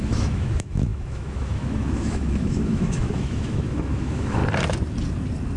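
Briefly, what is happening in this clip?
Wind buffeting the microphone aboard a sailboat under spinnaker: a heavy, steady low rumble.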